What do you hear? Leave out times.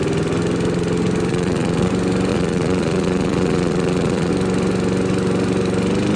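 Briggs & Stratton 3.5 hp single-cylinder flathead mower engine running steadily just after a cold pull-start.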